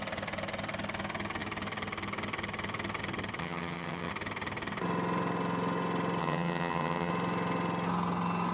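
Boat engine idling steadily while hydrogen is fed into it to burn off combustion-chamber carbon. About four and a half seconds in, a louder steady hum with a high whining tone comes in over it.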